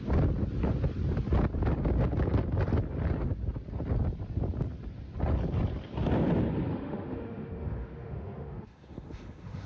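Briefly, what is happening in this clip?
Heavy rain and hail pelting down in a thunderstorm. It is loud and dense.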